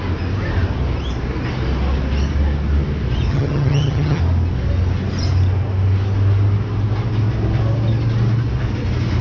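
A steady low rumble, with short rising bird chirps scattered over it every second or so.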